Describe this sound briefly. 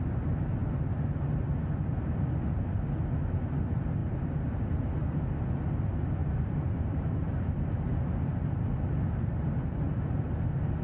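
Jet airliner engine noise: a deep, steady rumble with a softer hiss above it, unchanging throughout.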